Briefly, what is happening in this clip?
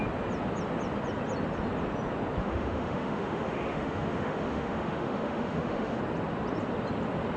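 Steady rushing outdoor background noise, with faint bursts of rapid, high bird chirps now and then.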